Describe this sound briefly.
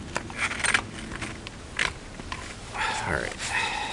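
Steel snare cable being handled and pulled through its lock: a few short zipping rasps.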